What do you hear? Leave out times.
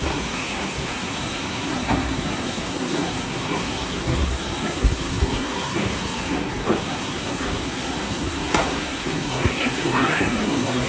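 Room noise.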